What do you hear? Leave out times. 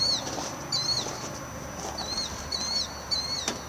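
Outdoor ambience.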